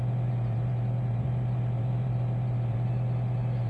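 A steady low hum with a faint even hiss underneath: the background noise of a microphone and room, with no voice.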